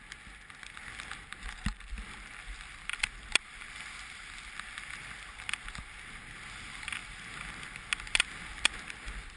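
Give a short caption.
Snowboard riding through deep powder snow: a steady hiss of the board running through the snow.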